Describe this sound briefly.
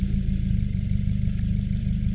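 2015 Subaru WRX's turbocharged 2.0-litre flat-four with a muffler-delete axle-back exhaust, heard from inside the cabin while driving.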